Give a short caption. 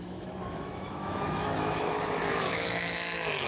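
Supercharged 6.2-litre Hemi V8 of a 2021 Dodge Charger Hellcat Redeye at full throttle on a quarter-mile drag-strip pass.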